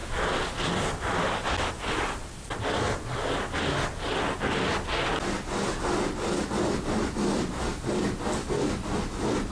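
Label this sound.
rug scrubbing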